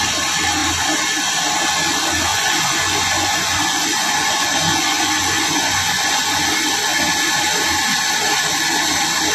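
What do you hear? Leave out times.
Handheld canister gas torch burning with a steady hiss while brazing a copper refrigerant pipe joint.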